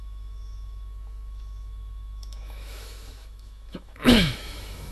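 A person sneezes: a soft breath drawn in about three seconds in, then a loud, short sneeze with a falling voice just after four seconds, over a steady low electrical hum.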